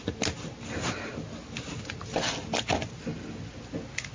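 Plastic bottle and funnel being handled: a few light knocks and clicks, spaced out, the loudest about two and a half to three seconds in.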